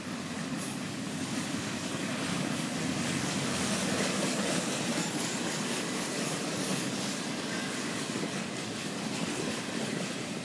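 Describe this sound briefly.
Double-stack intermodal well cars of a freight train rolling past: a steady rumble and rattle of steel wheels on rail.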